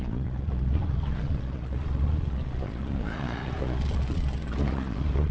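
Small outboard motor of a 12-foot aluminum boat running steadily at trolling speed, with wind and waves in the background.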